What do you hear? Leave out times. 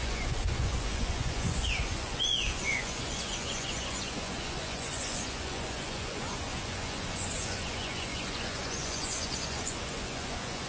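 Diademed tanager singing.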